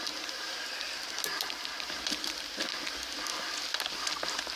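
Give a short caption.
Mountain bike running down a dirt forest trail: the tyres rolling and crunching over dirt and leaf litter, with frequent sharp rattles and knocks from the bike as it hits roots and rocks.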